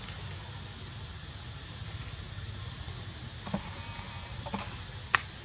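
Steady low rumbling background noise on the camera's microphone, with a few light clicks and one sharp click near the end.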